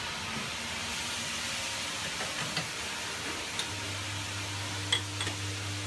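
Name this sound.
machinery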